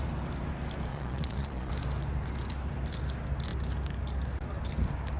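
Keys jingling with each step of someone walking across asphalt: light, irregular metallic chinks over a steady low rumble.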